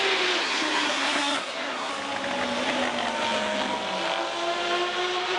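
Open-cockpit prototype race car's engine at high revs passing by, its pitch falling, with a short break in the note about one and a half seconds in. Its pitch rises again from about four seconds in as it accelerates away.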